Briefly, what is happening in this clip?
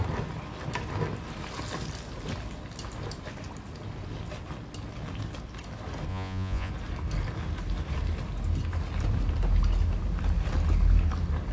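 Battered sweet potato pieces deep-frying in hot oil with a steady sizzle, and scattered sharp clicks as wooden chopsticks and a wire mesh strainer knock against the pan while the fritters are turned and lifted out.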